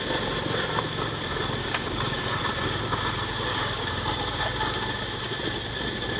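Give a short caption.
Steady outdoor insect chorus, several high droning tones held level throughout, with a faint low hum underneath.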